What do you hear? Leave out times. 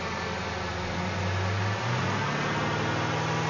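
Twin-turbo V8 in an 80 Series Land Cruiser making a power run on a chassis dyno.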